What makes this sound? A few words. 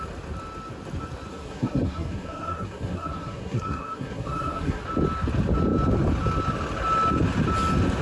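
reversing alarm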